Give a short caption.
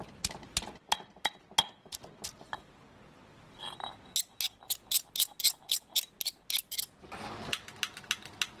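Knife chopping pork on a cutting board.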